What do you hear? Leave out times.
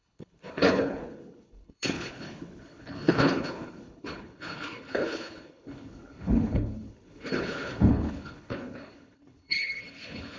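A countertop electric oven's metal tray and wire rack are handled, clattering and scraping as the tray is slid in along the rack.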